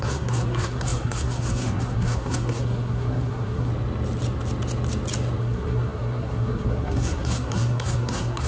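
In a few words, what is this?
scrubbing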